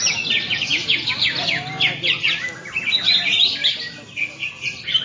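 Several caged cucak ijo (green leafbirds) singing at once: fast, overlapping chirps and trills, with a brief lull near the end.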